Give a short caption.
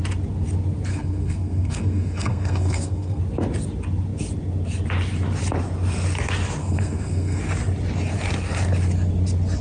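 Magazine pages being turned and handled: paper swishing and rustling in several spells, with a few sharp taps.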